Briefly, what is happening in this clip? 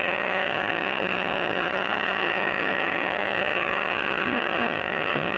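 Pure Clean robot vacuum running over carpet: a steady whirring hiss from its suction fan and brushes over a constant motor hum, with a few faint light clicks.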